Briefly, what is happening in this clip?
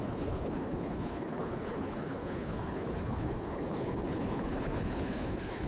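Surf breaking and washing up a sandy beach, with wind buffeting the microphone; the wash swells and eases as the waves come in.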